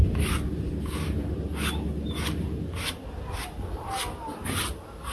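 A grooming brush dragged through a long-coated German Shepherd's fur in repeated scratchy strokes, about two a second.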